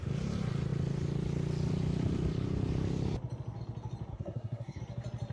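Motorcycle engine running under wind noise. About three and a half seconds in, the wind hiss cuts off suddenly and the engine goes on quieter, with a slow, even beat.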